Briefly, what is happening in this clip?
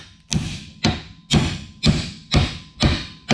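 Hammer blows on a driveshaft yoke, working a U-joint's bearing caps.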